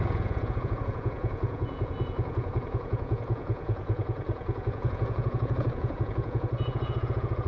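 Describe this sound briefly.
Motorcycle engine running at low revs on a rough dirt trail, its separate firing pulses clearly heard.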